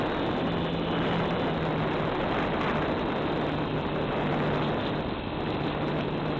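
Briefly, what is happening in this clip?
A model airplane's motor and propeller heard from a camera mounted under the plane, with heavy wind rush over the microphone.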